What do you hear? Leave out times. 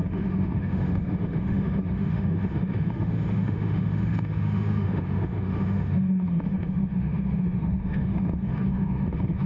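Race car engine running hard at high revs, heard loud from inside the stripped cockpit, its note rising and falling as the car is driven round a dirt track.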